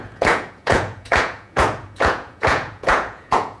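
Hands clapping a bar of steady eighth notes in time, about nine even claps at a little over two a second, right after a spoken count-in.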